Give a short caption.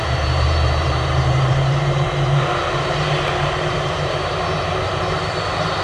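Boeing 767-300ER's General Electric CF6-80C2B6 turbofans running at low thrust on the ground, a steady high whine over the engine noise.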